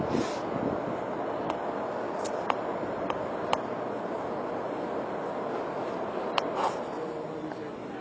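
Steady background murmur of people talking at a distance, with a few short faint clicks scattered through it; the din eases a little near the end.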